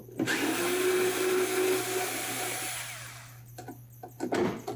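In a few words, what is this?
electric screwdriver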